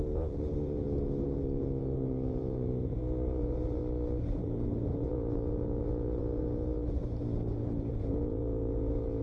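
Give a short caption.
KTM Duke motorcycle with its exhaust baffle removed, running loud under way.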